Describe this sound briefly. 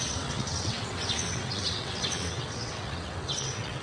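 Birds chirping over and over in quick short calls, over a steady low hum.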